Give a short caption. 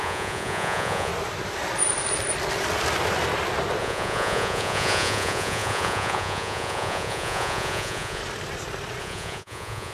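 Road traffic: a steady stream of cars driving past on a two-lane road, the sound swelling and fading as each one goes by, broken by a few abrupt cuts.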